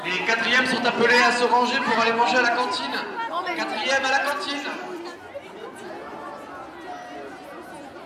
Appel pour la cantine, collège de Saint-Estève, Pyrénées-Orientales, France - Appel pour la cantine
Preneur de son : Etienne